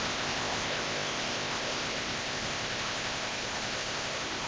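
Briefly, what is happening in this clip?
Man-made rock waterfalls: a steady, even rush of falling water with no change in level.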